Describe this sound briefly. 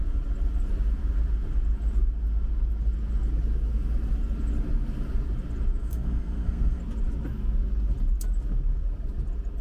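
Steady low rumble of an Isuzu Traviz light truck driving along a wet, flooded street, heard from inside the cab, with a few faint clicks.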